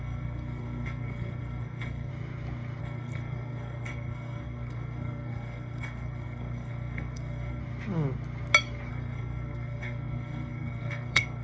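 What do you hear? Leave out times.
Metal spoon clinking against a ceramic bowl while eating.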